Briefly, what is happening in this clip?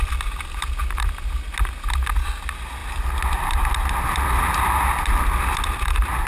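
Mountain bike riding fast down a loose gravel and rock trail: tyres crunching over gravel, the bike rattling and knocking over bumps, and wind rumbling on the microphone.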